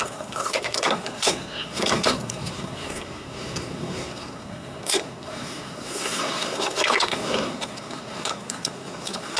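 Irregular metallic clicks, clinks and light knocks as a tip turbine fan and its V-clamp are handled and fitted against the cooling-air box. There is a short scraping rub about six to seven seconds in.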